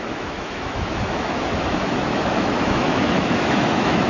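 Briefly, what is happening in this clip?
Distant jet airliner on final approach: a steady rushing roar from its engines that swells louder as it nears, with wind buffeting the microphone.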